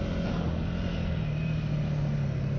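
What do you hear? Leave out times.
Yamaha WR250R's single-cylinder four-stroke engine running under load as the dirt bike is ridden, its revs rising and falling with throttle and gear changes, with a steady rumble of wind on the microphone.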